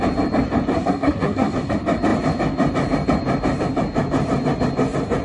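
Steam locomotive working a passenger train, its exhaust chuffing in a fast, even beat.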